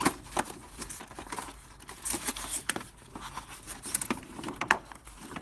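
A sheet of A4 paper rustling and tapping against the plastic edges of an inkjet printer's rear feed slot as it is pushed in by hand, with irregular soft clicks and scrapes.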